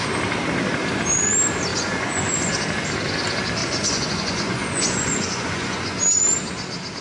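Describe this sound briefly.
Birds chirping, a handful of short, high calls and quick sweeps scattered through, over a steady faint outdoor background noise.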